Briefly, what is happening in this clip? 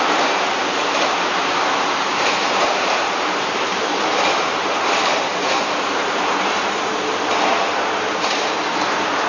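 Double-chuck rotary veneer peeling lathe peeling a log: a steady, loud rushing machine noise, with occasional light clicks and knocks.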